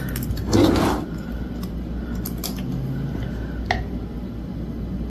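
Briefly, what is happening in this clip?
Small handling sounds as a cork key fob end and its metal hardware are positioned in a hand press.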